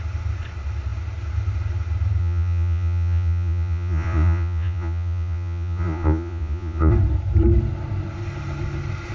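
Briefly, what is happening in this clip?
Steady low rumble of the vehicle hauling a loaded grain trailer.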